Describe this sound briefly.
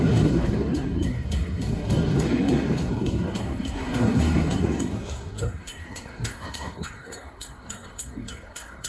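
Freight train of empty centerbeam flatcars rolling past a grade crossing.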